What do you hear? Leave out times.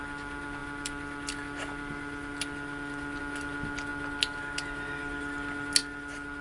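A steady electrical hum of several pitched tones. Over it come scattered soft clicks and squishes of chewing and of fingers mixing rice and tofu on a wooden board.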